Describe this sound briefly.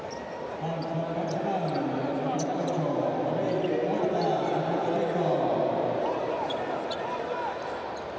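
Live basketball game sound: the ball bouncing on the hardwood court and scattered sharp knocks of play.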